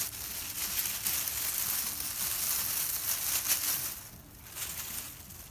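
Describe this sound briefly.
Grass thatch rustling and crackling as it is handled and pulled into place on a hut's frame, in uneven spells with a few sharp snaps.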